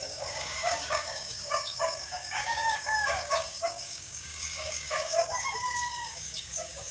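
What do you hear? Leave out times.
Chickens calling again and again.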